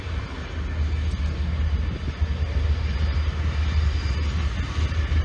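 Diesel locomotive running as it approaches: a steady low rumble.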